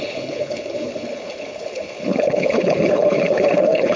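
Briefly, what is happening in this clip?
A scuba diver breathing through a regulator, heard underwater.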